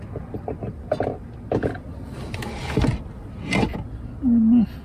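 Scattered knocks and clicks of containers and utensils being handled while food is prepared, with a short hissing rustle in the middle and a brief low hum near the end.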